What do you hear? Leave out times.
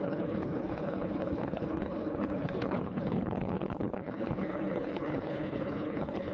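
Road bicycle rolling at about 22 mph, heard through a camera mounted on the bike: a steady hum of tyre and wind noise with a constant low drone, and rapid, irregular clicks and rattles from the bike and road surface.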